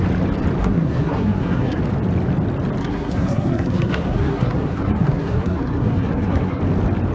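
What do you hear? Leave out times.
Steady wind buffeting the microphone over rushing river water, a continuous low rumble with a faint hum in it, starting abruptly after a moment of silence.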